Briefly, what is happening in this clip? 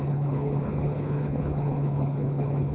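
Yamaha 9.9 hp two-stroke kicker outboard running steadily at wide-open throttle, pushing a loaded 17-foot boat, with an unchanging drone.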